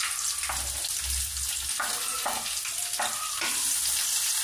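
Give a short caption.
Chopped onions sizzling in hot mustard oil in a wok, with repeated scrapes and taps of a wooden spatula on the chopping board and pan rim.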